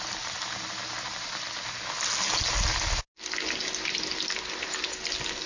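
Breadcrumb-coated crappie fillets sizzling as they fry in hot oil in a pan, a steady crackling hiss. The sound cuts out for an instant a little past halfway.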